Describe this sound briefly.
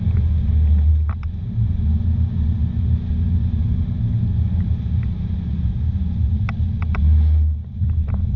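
Car engine and tyre rumble heard from inside the cabin, steady and low, with the engine note rising and falling through the bends.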